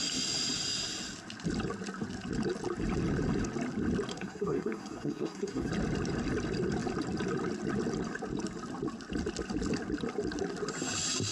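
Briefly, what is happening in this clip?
Scuba diver breathing through a regulator underwater.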